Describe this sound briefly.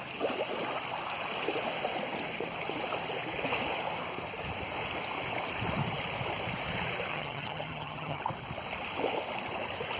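Small waves lapping on a sandy lagoon shore.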